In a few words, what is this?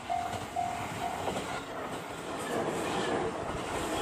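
level crossing bell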